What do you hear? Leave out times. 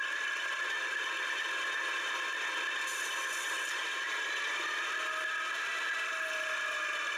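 Sound decoder in an H0 model BR 130 diesel locomotive playing a diesel engine running steadily at standstill through the model's small speaker. The sound is thin, without any deep rumble.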